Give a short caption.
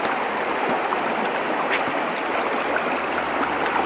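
Small mountain trout stream running over a shallow, rocky riffle: a steady rush of water.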